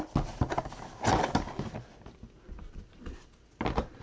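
Small cardboard trading-card boxes and plastic card cases being handled and set down on a table, giving a series of light knocks and clicks. The knocks come in clusters: one right at the start, one about one and a half seconds in, and one near the end.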